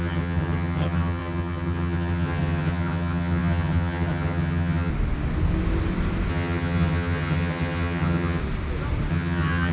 ZhongYuan Park, Taipei City - Elderly chatting
Afternoon sitting in the park, Traffic Sound, Sunny weather, Community-based park, Elderly chatting
Binaural recordings, Please turn up the volume a little
Zoom H4n+ Soundman OKM II
17 February 2014, 16:06